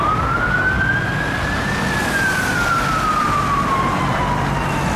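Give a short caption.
Mercedes-Benz Atego fire engine's siren on wail.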